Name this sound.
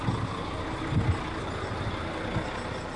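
traffic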